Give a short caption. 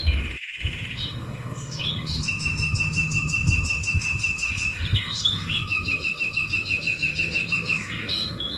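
A small songbird singing faintly in runs of fast trills and repeated chirps, over low room noise.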